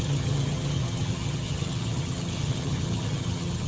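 Freight train running past at speed: a loud, steady deep rumble with a broad rushing noise of wheels on rail above it.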